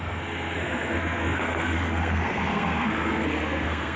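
Low, steady rumble of road traffic that swells a little through the middle and eases off near the end.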